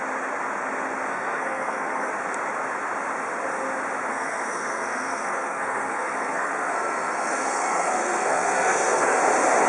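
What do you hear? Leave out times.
Electric freight train running through a station.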